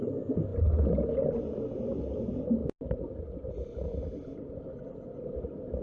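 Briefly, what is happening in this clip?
Underwater sound of scuba breathing through a regulator.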